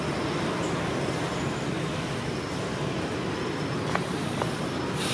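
Steady outdoor background noise, with two sharp clicks about half a second apart late on and a short, high hiss just before the end.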